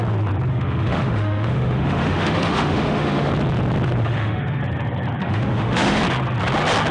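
Monster truck engine running loud and revving, its pitch rising and falling, with a brief louder burst of noise about five and a half seconds in.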